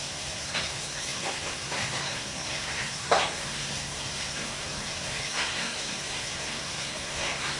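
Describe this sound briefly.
Thinly sliced shallots deep-frying in oil in a nonstick wok, a steady sizzle with scattered pops.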